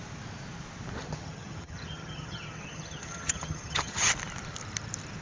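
A quiet background with a faint steady high whine. About three and a half seconds in come a few clicks and a short rustle as wet fish are tipped from a plastic basin onto a banana leaf.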